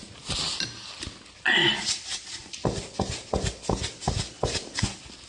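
Seasoning shaker shaken over a plate of food: a run of sharp knocks, about three a second for roughly two and a half seconds, starting about two and a half seconds in. A short hissing sound comes just before, about one and a half seconds in.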